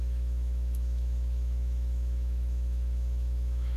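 Steady low electrical mains hum with a row of higher overtones, unchanging in level; a faint soft sound near the end.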